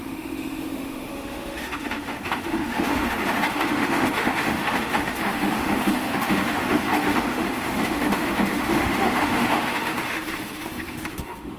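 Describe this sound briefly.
Hydraulic excavator running while its bucket dumps sand and rocks into a dump truck's steel bed.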